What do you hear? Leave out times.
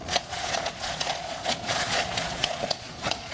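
Food sizzling and crackling in a cooking pot.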